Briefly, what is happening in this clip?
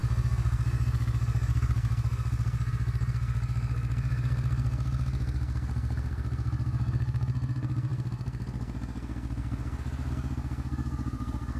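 Kawasaki Vulcan S's 649 cc parallel-twin engine idling steadily through a black slip-on exhaust.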